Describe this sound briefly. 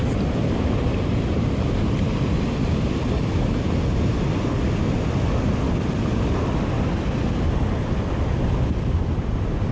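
Steady roar of rushing water, loud and unbroken.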